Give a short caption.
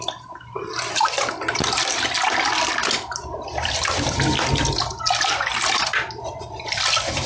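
Water splashing and sloshing as a gold pan of river gravel and black sand is dunked, stirred by hand and swirled in a tub of water to wash the material down.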